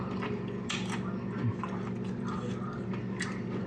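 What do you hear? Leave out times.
Close-up chewing and biting of a spoonful of Rotel cheese dip mixed with Doritos chips, with irregular crunches and wet mouth clicks.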